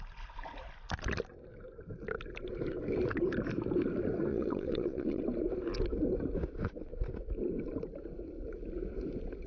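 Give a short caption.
Muffled water sloshing and gurgling, heard from inside a sealed GoPro waterproof housing while snorkeling, with scattered knocks and splashes.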